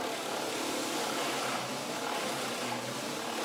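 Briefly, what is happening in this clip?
Large wood chipper running under load, chipping logs: a loud, steady engine drone mixed with the grinding noise of wood being cut.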